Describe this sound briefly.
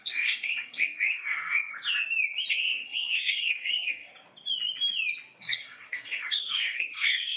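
Caged songbirds singing.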